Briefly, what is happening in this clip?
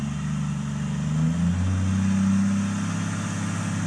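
Diesel engine of a loaded logging truck pulling its log trailer.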